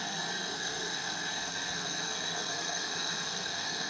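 Propane-oxygen glassworking torch burning with a steady hiss.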